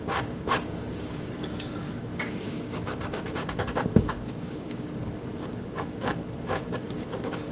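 A soft pastel stick scraping across pastel card in short strokes, with one longer rasping stroke between two and three seconds in. A sharper knock comes just after four seconds.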